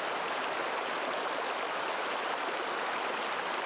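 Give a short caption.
Shallow, rocky mountain creek flowing.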